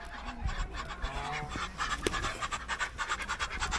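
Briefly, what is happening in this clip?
Domestic geese honking.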